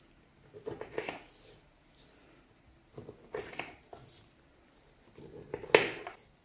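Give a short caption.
Oranges being peeled and pulled apart by gloved hands on a wooden cutting board: scattered soft tearing and rubbing of peel and pith, with occasional knocks of fruit or knife on the board.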